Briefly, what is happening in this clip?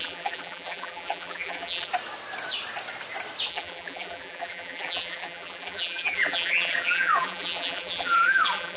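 Birds chirping and calling over a steady trickle of running water.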